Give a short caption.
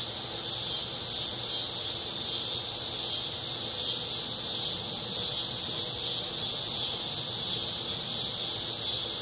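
Steady, high-pitched chorus of insects trilling continuously.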